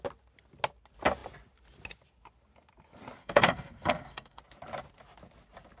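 Sharp plastic clicks as wiring connectors are pushed together, then a cluster of knocks and rattles as the plastic dash console of a 2005 Ski-Doo snowmobile is handled and set back in place. The loudest cluster comes about three and a half seconds in.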